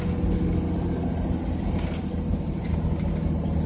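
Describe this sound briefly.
Truck engine drone and road noise heard inside the cab while cruising at highway speed, with a steady low hum.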